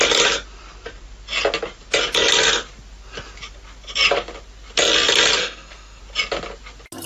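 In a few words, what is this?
pet bowl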